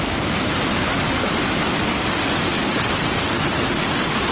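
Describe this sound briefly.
River rapids rushing steadily over rocks.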